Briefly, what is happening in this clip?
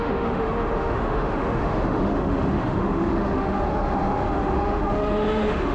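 Ferrari 812 GTS's naturally aspirated 6.5-litre V12 through a Novitec exhaust, echoing in a road tunnel.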